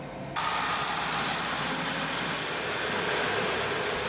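Steady rumble inside a moving train carriage, cut off sharply about half a second in by a louder, steady rushing of train running noise.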